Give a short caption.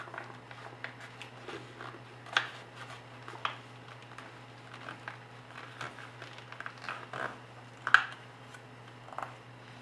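A sheet of paper being folded and creased by hand into a paper airplane: irregular soft crackles, rustles and taps.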